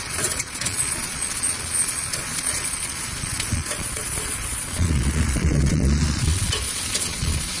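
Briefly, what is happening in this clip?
Batter balls sizzling steadily in the oiled holes of a takoyaki griddle while metal picks turn them, with faint clicks and scrapes of the picks against the plate.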